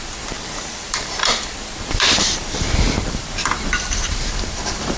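Hand tool clinking against metal hose clamps and fittings as coolant hoses are fitted: a handful of sharp, separate metallic clicks spread over a few seconds, the loudest about two seconds in.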